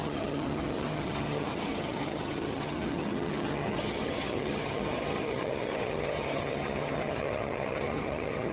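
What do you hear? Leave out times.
A Cercanías electric multiple unit pulling out of the station.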